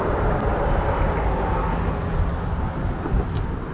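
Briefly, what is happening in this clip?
A motor vehicle engine drones over a steady rushing noise.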